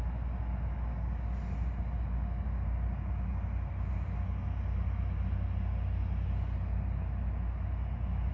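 EMD SD70 and SD70M-2 diesel locomotives running in the distance, a steady low rumble with a faint steady hum above it.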